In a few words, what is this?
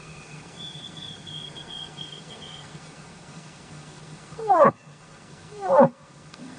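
moose call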